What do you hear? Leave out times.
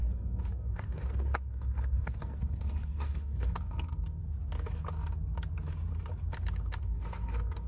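Plastic steering-wheel trim and clips being handled and fitted together: scattered small clicks and rattles.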